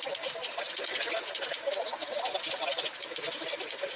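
Scissors snipping through corrugated cardboard, with sharp cuts a few times a second as small pieces are cut off.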